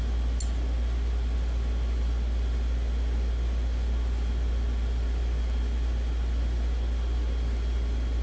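A steady low rumble that holds level throughout, with a single faint click about half a second in.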